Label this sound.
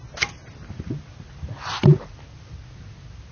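hand saw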